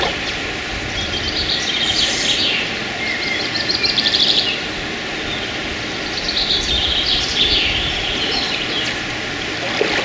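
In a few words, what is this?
birds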